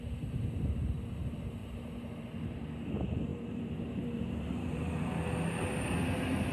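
CrossCountry Class 170 Turbostar diesel multiple unit pulling away and passing close by, its underfloor diesel engines running under power with a steady low drone that grows louder as the carriages go past. A faint rising whine comes in about five seconds in.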